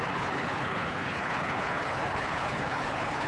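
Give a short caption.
Twin jet engines of a taxiing Airbus A330-200 airliner, a steady rushing noise with a faint whine that slowly fades.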